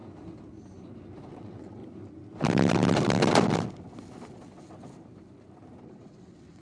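Steady low running rumble of a POMA detachable gondola heard from inside the cabin. About two and a half seconds in, a loud rattling rumble lasts about a second as the cabin's grip runs over the support tower's sheave rollers, then it drops back to the steady rumble.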